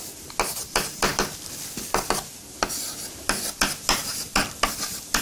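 Chalk writing on a blackboard: an irregular run of sharp taps and short scrapes as symbols are chalked up.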